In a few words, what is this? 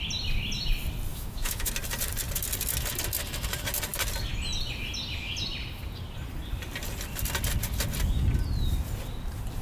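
songbird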